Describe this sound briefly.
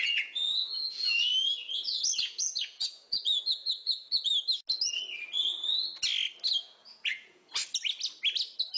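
Oriental magpie robin singing: a fast, varied string of whistled phrases and chirps, many sliding up or down in pitch, going on with only brief gaps.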